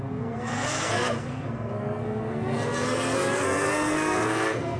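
Drift car's engine revving hard at full throttle, its pitch climbing in two long pulls and dropping near the end, with tyre squeal as the car slides sideways.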